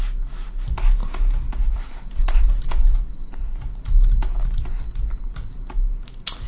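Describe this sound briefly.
Computer keyboard keys and other desk input clicks, tapped irregularly and scattered, over a steady low electrical hum.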